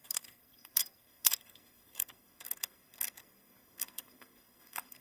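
Irregular light metal clicks and ticks, about two a second, as a nut and bolt are handled and fitted on a go-kart's muffler mounting bracket.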